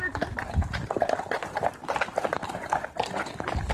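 Horses' hooves clip-clopping at a walk on a hard path, with people talking.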